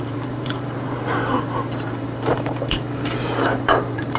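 Chopsticks clicking against a soup bowl and a small dish: two sharp clicks about a second apart, the second the louder, then a faint tick.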